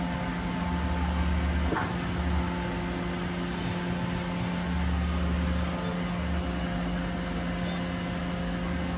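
Steady hum of a powered-up CNC vertical mill's auxiliary machinery (electric-motor pumps, chiller and fans), with several held tones over an uneven low rumble. A single sharp click about two seconds in.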